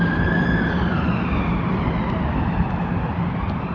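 Emergency-vehicle siren wailing, its pitch rising and falling slowly.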